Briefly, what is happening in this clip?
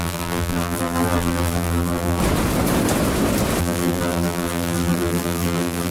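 Steady heavy rain with thunder.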